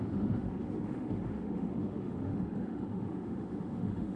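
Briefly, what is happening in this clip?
Steady road and engine noise inside a moving car's cabin: a continuous low rumble with no breaks or changes.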